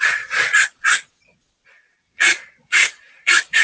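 A person's short, sharp breaths out, eight in all in two quick sets of four, of the kind forced out with each punch in cardio kickboxing.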